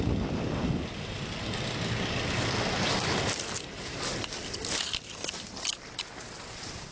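Low rumble of wind buffeting the microphone, easing off about three seconds in. Footsteps then crunch and crackle through dry fallen leaves.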